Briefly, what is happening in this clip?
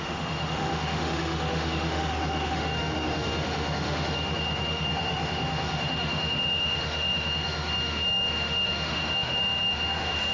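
Diesel road locomotives rolling slowly past at close range, their engines running with a deep rumble under a steady high whine.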